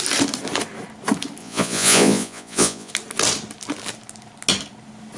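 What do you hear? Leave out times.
Plastic shrink-wrap film crinkling and crackling as a knife blade slits it along the edge of a cardboard box, in irregular sharp crackles.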